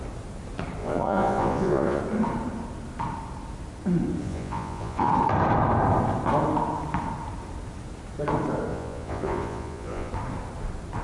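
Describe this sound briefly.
One-wall handball rally: a string of sharp slaps and thuds as the ball is struck by hand and hits the wall and floor, each ringing out in the large gym hall.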